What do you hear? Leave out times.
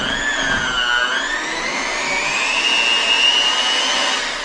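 Electric hand mixer beating thick chocolate cake batter in a glass bowl, its motor whine wavering in pitch as the beaters work through the stiff batter.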